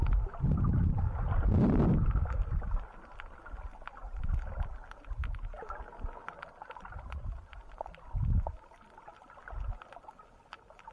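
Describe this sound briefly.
Water sloshing and surging around an underwater camera, muffled.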